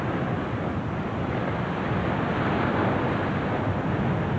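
Heavy sea waves breaking against an offshore rig and washing across its deck, with wind rumbling on the microphone; the rush of water swells about two seconds in.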